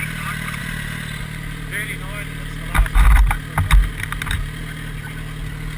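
Motorcycle engine idling steadily, with a few loud, low thumps about three and four seconds in.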